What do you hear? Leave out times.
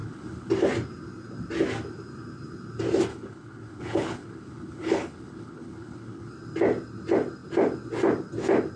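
Kitchen knife chopping vegetables on a wooden cutting board. A few scattered chops come first.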